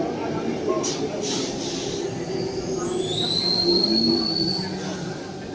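Sydney Trains Tangara electric train running along an underground station platform, a steady rumble of wheels on rail. About two and a half seconds in, a high whine rises and then holds for about two seconds before fading.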